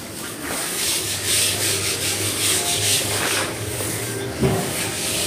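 Paint roller on an extension pole rolling primer onto a plastered wall, giving repeated rasping swishes with each stroke. There is a short dull knock a little after four and a half seconds in.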